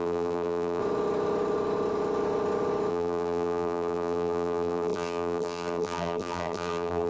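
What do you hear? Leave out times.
Hammer blows on red-hot carbon steel on a power hammer's die.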